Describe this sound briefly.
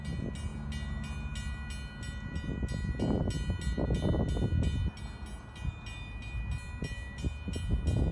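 Drawbridge traffic-gate warning bell ringing in rapid, even strokes while the gate arms lower, over a low rumble.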